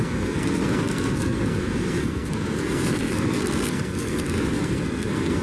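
Steady rush of wind on the microphone and breaking sea surf, with light crackling of a chocolate's plastic wrapper being unwrapped.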